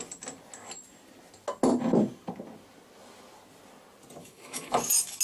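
Steel lathe tooling and parts being handled, clinking and knocking against each other and the tool post. There are light clicks at first, a sharp knock about one and a half seconds in, and a quick cluster of bright clinks near the end.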